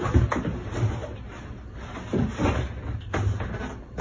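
Rustling and light knocks of a backpack and small items being handled while packing, in a series of short bursts, the loudest near the end.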